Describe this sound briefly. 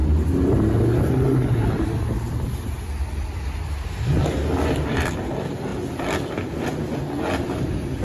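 Performance cars pulling away and passing along a wet city street, their engines revving in several loud swells over the hiss of tyres on the wet road.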